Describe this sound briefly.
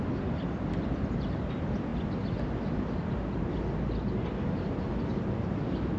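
Outdoor park ambience: a steady low rumble of distant city traffic, with many short, high chirps scattered irregularly throughout.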